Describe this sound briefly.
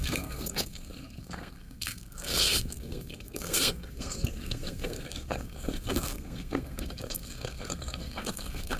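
Close-miked eating: a person chewing and biting into crunchy food, with irregular crunches and a few louder, sharper bites scattered through.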